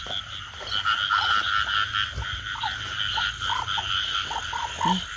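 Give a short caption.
Chorus of frogs calling: a steady, fast pulsing trill with many short separate croaks scattered through it.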